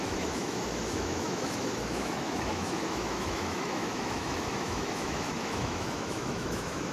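Fast mountain river rapids rushing over boulders: a loud, steady rush of white water with no let-up.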